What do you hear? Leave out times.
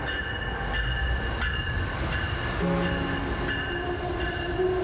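A passenger train moving through an underground station.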